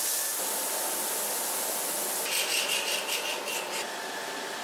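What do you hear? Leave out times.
Paint spray gun hissing steadily as it sprays paint.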